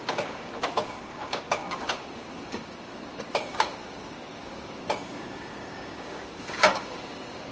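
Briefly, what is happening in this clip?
Assembly-line work on car components: irregular sharp metallic clicks and knocks of parts and hand tools being fitted, over a faint steady factory background.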